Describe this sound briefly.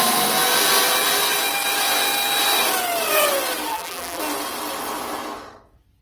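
Vevor 8x14 mini lathe running a test cut on round stock: a steady motor and gear whine over the hiss of the cut.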